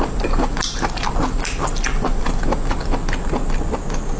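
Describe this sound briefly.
Close-miked chewing and biting of raw geoduck siphon: a dense, steady run of wet crunching clicks.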